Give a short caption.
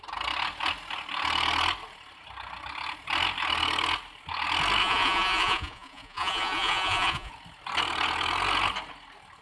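Belarus tractor's diesel engine running, its sound swelling and dropping over and over as the front loader works.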